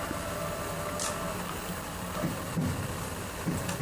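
Small CNC milling machine humming steadily with a faint whine, while the operator re-jogs the axis to reset the Haimer 3D taster against the workpiece; a few soft knocks and clicks come through.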